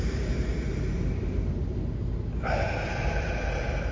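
A man's slow, deep breath drawn through the nose, a soft breathy hiss that starts about two and a half seconds in and is held, as one counted breath of a paced breathing exercise.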